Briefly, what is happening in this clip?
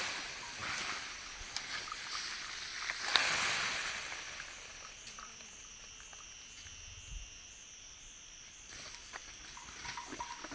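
An Asian elephant mother and calf feeding.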